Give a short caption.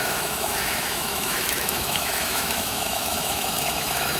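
Steady open-air hiss on a dirt hillside trail.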